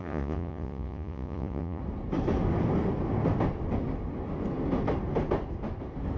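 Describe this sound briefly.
Sotetsu 11000 series electric train heard from inside the car on its approach into a terminal station.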